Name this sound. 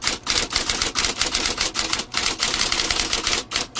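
typewriter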